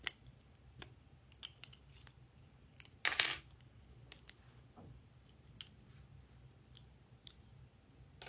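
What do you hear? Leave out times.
Sharp clicks and snaps of plastic-and-metal lipstick cases being uncapped and handled.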